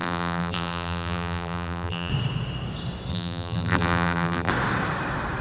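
Squash rally: the ball smacking off rackets and walls several times, with sneakers squeaking in short, high chirps on the court floor as the players turn and lunge.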